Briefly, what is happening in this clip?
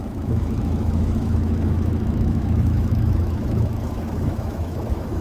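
Small boat's outboard motor running steadily under way, with water noise around the hull.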